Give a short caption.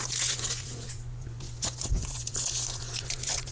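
Foil wrapper of a Panini Titanium hockey card pack being crinkled and torn at by hand, an irregular run of crackles and rustles over a steady low hum.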